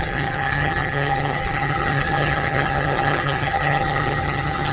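Steady running water of a garden fish pond, with a faint low hum under it.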